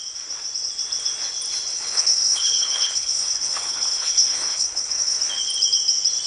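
Insects chirring: a steady, high, rapidly pulsing trill, with a second, lower trill that starts and stops several times.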